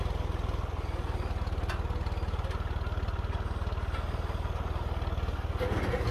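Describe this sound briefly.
Small tractor's engine running steadily as it drives, a constant low rumble, with voices faintly talking over it at times.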